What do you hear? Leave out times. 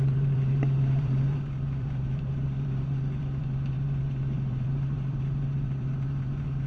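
Steady drone of a small helicopter in flight, its engine and rotor heard from inside the cabin, with a strong low hum.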